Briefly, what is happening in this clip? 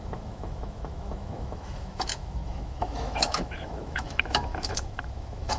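Wrenches working a bolt, with scattered sharp metallic clicks and clinks at uneven intervals over a low steady hum.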